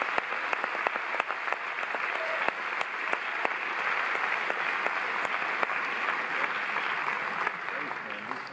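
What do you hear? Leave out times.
Large audience applauding steadily, with a few rising whistles and calls over the clapping.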